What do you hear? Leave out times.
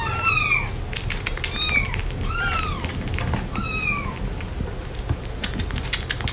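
Kitten mewing in about a dozen short, high calls that rise and fall in pitch, mixed with sharp clicks and taps of eating wet food from a ceramic bowl.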